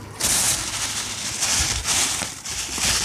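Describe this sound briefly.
Loud crackling rustle of something rubbing right against the microphone, in uneven bursts.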